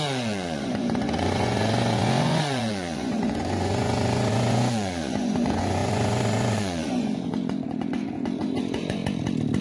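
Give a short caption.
Husqvarna 545 two-stroke chainsaw carving a pumpkin.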